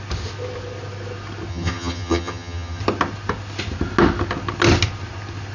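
Plastic pry tool levering the back shield off a Samsung Galaxy Note 2's front frame, the snap clips clicking loose: scattered small clicks, with two louder snaps about three and a half and four and a half seconds in.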